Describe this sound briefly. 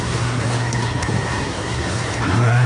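Two dogs playing tug-of-war over a plush toy, with three short growls.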